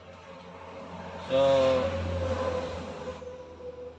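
Engine and road noise of a passing motor vehicle, growing louder over the first second and a half and then slowly fading.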